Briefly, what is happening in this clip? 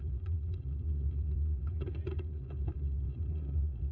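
Loud, steady low rumble of wind buffeting a bicycle-mounted camera's microphone, with road and traffic noise, as the bike is ridden along a road.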